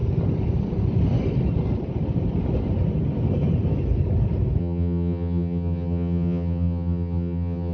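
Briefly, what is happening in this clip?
1934 English Electric boat tram running along street rails at speed, a steady heavy rumble of wheels and running gear.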